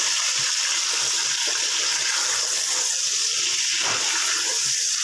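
Raw chicken pieces sizzling hard in hot oil in a metal pot, a steady loud hiss, while a silicone spatula stirs them with a few soft scrapes and knocks.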